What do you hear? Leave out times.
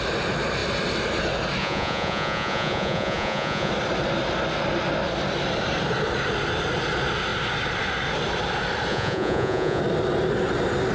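Abrasive grit blasting: a steady, loud hiss from the blast nozzle's jet of grit striking the crane's steel, stripping rust and paint. Its tone changes a couple of times as the nozzle moves across the surface.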